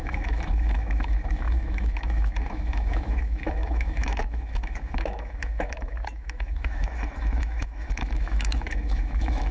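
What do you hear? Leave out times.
Mountain bike riding over a dirt singletrack: a steady low rumble of wind and trail vibration on the camera microphone, with frequent sharp clicks and rattles from the bike and tyres over bumps and stones.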